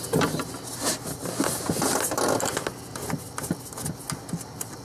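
Light, scattered clicks and scrapes of a steel bolt being threaded in by hand into the top mounting hole of a new water pump, with small handling noises around it.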